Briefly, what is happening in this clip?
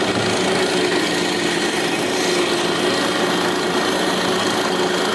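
Small engine of a tracked amphibious motorized tow (motobuksirovshchik) running steadily at a constant speed, with a buzzing, rattling drone that does not change pitch.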